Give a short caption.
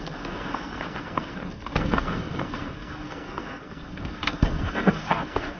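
Electric mountain bike riding a rough trail: tyres rolling over dirt and stones, with frequent knocks and rattles from the bike, some clusters heavier than others.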